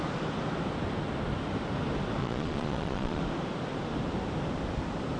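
Steady, loud rushing noise with a rumble underneath. A single sharp click comes about a quarter of half a second in.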